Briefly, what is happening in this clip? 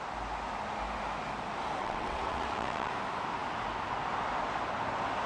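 Steady hiss of road traffic passing nearby, with a few low rumbles.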